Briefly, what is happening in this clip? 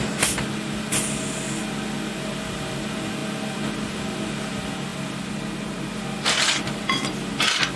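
Audi A8 D3 air suspension compressor running with a steady electric-motor hum.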